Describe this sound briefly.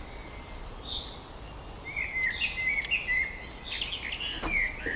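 Forest ambience.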